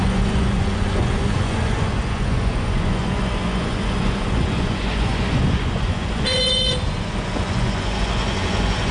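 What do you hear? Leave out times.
Wheeled excavator's diesel engine running steadily under working load, a low drone.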